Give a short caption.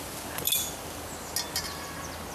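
A few sharp clinks or clicks.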